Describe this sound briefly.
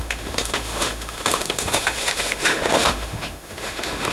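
Clear plastic shrink wrap being torn and crinkled off a sports-card hobby box as it is unwrapped and opened: a run of irregular crackles.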